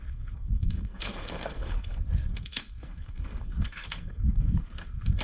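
Dry brushwood branches snapping and rustling as they are broken up and handled, a scatter of sharp, irregular cracks.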